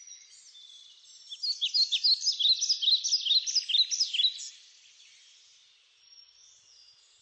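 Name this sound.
songbird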